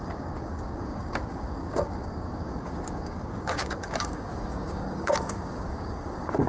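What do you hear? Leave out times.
Hammer blows on the cast-iron cylinder head of a rusted Chevy 305 V8, struck to break it loose from the block: a few spaced knocks.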